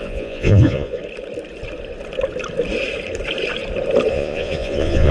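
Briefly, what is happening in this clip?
Water heard underwater: a muffled, steady rush with many small crackling clicks.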